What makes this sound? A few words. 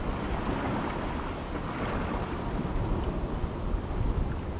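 wind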